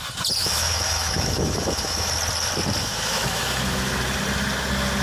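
Toro Groundsmaster 3000-D riding mower's 36 hp diesel engine running. For the first three seconds a high squeal and some clattering knocks sound over it; after that the engine settles into a steady run.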